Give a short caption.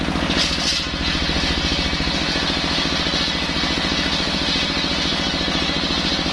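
Single-cylinder stationary diesel engine running steadily, driving a circular saw blade that rips lengthwise through a hard coconut-wood log.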